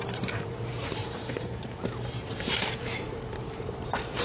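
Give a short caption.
Scattered light knocks, taps and clinks of work by hand.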